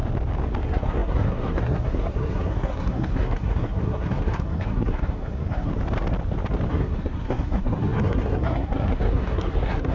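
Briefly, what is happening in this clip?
Wind buffeting a helmet-mounted microphone over a motorcycle's running engine, a steady gusty rush with a low rumble underneath.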